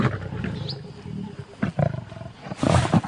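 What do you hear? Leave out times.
Lions growling as they squabble over a warthog carcass while feeding.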